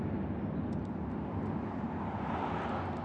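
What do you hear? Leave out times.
Outdoor city street noise.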